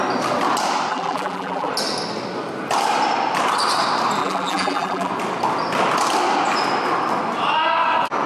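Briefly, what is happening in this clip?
One-wall racquetball rally: sharp cracks of racquets striking the ball and the ball smacking the wall and floor, many times at irregular intervals, echoing in a large hall, with voices in the background.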